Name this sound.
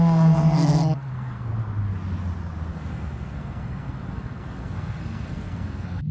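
car exhaust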